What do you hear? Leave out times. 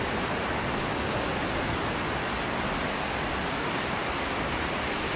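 Ocean surf breaking and washing up a sandy beach in a steady rush, with wind on the microphone.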